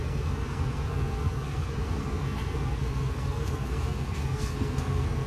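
Steady, loud low mechanical rumble with no change in pitch.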